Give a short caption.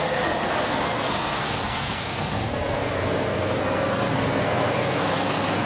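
Scania V8 truck engine running loud under way, with a deep steady hum.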